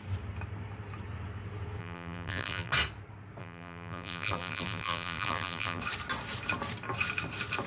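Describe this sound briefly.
Silicone spatula stirring and scraping dried shrimp, walnuts and almonds around a nonstick frying pan, tossing them in a gochujang glaze: irregular scrapes and light clatter.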